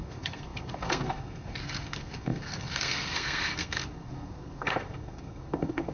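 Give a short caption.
Hard plastic hoverboard shell parts and wiring being handled against the aluminium frame during reassembly: a string of irregular clicks, knocks and clatters.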